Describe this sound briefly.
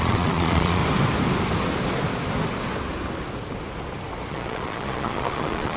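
Steady rush of sea water and wind, with wind buffeting the microphone.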